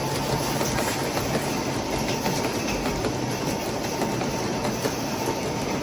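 Large-scale model freight cars, tank cars and boxcars, rolling past on the layout's track: a steady rolling noise of metal wheels on rail with faint clicks over the rail joints.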